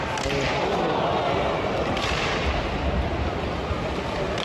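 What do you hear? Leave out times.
Ice hockey heard from rinkside seats: the steady murmur of an arena crowd, broken by frequent sharp clacks of sticks on the puck and the puck hitting the boards. Scattered fan voices rise here and there.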